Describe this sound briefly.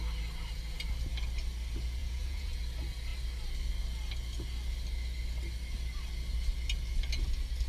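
A powered line hauler on a small fishing boat winding fishing line aboard, over a steady low engine hum, with scattered light clicks.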